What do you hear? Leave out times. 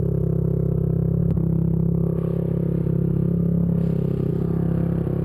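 Honda TRX450R's single-cylinder four-stroke engine running through an HMF aftermarket exhaust while still cold.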